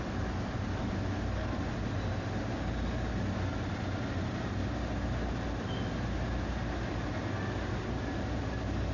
Recorded in the morning, with a cellphone in the interior of an apartment, there is a constant kind of hiss coming from a pc tower. Still, you can hear the characteristic sound of airplanes, people, and cars